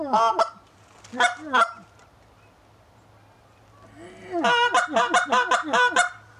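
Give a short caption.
Canada goose call blown by a hunter.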